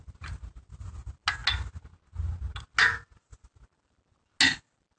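Click-type torque wrench on a 19 mm socket clicking off at its 80 foot-pound setting as wheel lug nuts are tightened: several sharp metallic clicks about a second or more apart.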